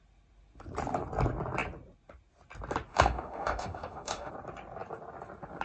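Persian cats playing with a plastic ball-track toy: starting about half a second in, the ball rattles around the track amid repeated clicks and knocks of paws on the plastic, with the loudest knock a little past the middle.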